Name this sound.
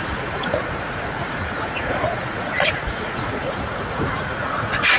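insects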